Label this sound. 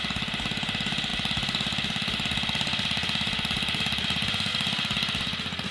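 engine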